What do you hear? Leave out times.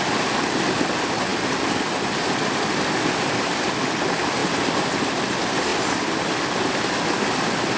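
A mountain valley stream rushing steadily, a constant even wash of water.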